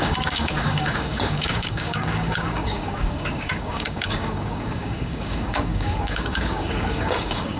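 Irregular sharp metallic clicks and clinks of an Allen key being handled and fitted into a bolt on a motorcycle's swingarm.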